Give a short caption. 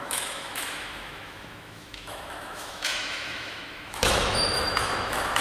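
Table tennis rally.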